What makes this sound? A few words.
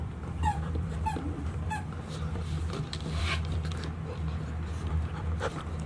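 puppy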